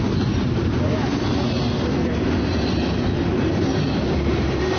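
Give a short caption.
Double-stack intermodal container train rolling past close by: a steady rumble and rattle from the well cars, with repeated clicks of the wheels over the rail joints.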